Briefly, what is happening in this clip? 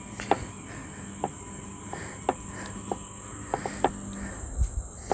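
Insects trilling in one steady high-pitched tone, with scattered light taps and knocks as hands press and spread pizza dough on a wooden cutting board.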